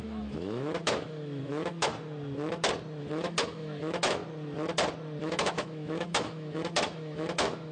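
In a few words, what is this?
car engine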